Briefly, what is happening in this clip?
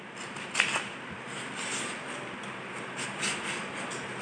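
A kitchen knife peeling and cutting a raw green plantain on a wooden cutting board: scraping strokes with a few sharp knocks of the blade on the board.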